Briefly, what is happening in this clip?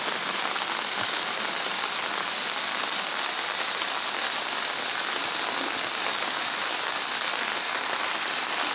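Steady hiss of heavy rain and muddy water running down a fresh landslide slope, with a few faint drop ticks.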